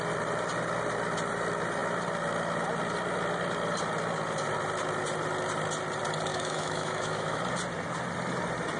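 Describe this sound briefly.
Farmall M tractor's four-cylinder engine working hard under load while pulling a sled.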